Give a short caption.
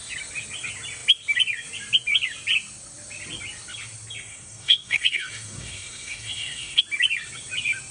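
Caged red-whiskered bulbul singing.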